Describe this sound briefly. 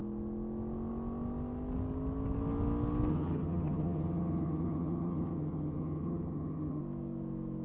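2007 Honda VFR800A Interceptor's V4 engine running under way.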